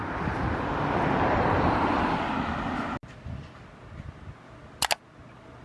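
A car passing on a street, its tyre and road noise growing louder before it cuts off abruptly. Quieter street ambience follows, with two quick sharp clicks near the end.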